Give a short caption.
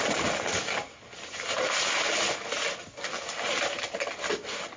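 Brown paper mailer bag rustling and crinkling as it is pulled open and handled, in irregular bursts with a few sharp crackles.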